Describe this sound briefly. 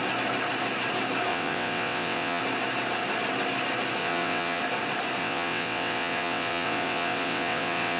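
Metal lathe running steadily, its headstock gears giving a constant whine, while the carriage takes a long turning cut along a bar held in the chuck.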